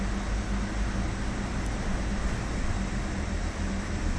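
Scania OmniCity single-deck bus under way, heard from inside the cabin: a steady low diesel engine drone with road and tyre rumble.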